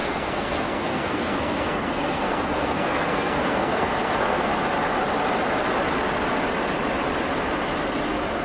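Freight train's container flat wagons rolling past close by: a loud, steady rumble of steel wheels on rail, easing slightly near the end.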